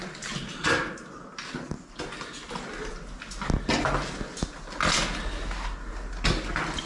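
Footsteps on the gritty rock floor of a narrow cave passage, about one step a second, some louder than others.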